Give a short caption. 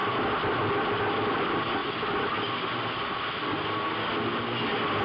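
A dirt-track race car's engine running hard, heard from inside the cabin together with a dense, steady rush of noise. The level stays even throughout, with no clear rise or fall in revs.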